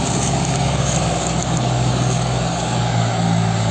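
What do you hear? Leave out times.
New Holland and John Deere tractors' diesel engines working hard under heavy load, one towing a loaded sugarcane trailer while the other pulls it on a rope.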